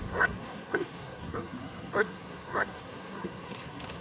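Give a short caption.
German shepherd dog barking at a protection helper in a padded bite sleeve while guarding him.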